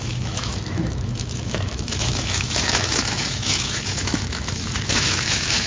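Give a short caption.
Aged 1980s cellophane shrink wrap being torn and peeled off a CED videodisc caddy and crumpled by hand: a continual, irregular crinkling and crackling.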